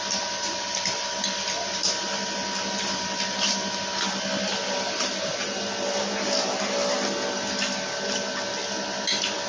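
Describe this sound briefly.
Eating sounds: scattered short clicks and taps of plastic forks against plates, with chewing of noodles. A steady faint hum runs underneath.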